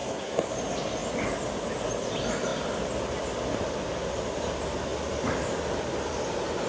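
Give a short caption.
Steady rushing of a shallow river running over stones.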